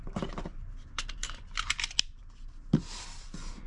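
Hands working a Smith & Wesson M&P Shield pistol and its stainless steel magazine. First a quick run of sharp metal and polymer clicks, then a knock and a short sliding rasp about three seconds in.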